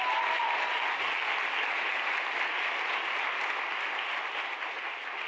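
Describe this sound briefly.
A large seated audience applauding.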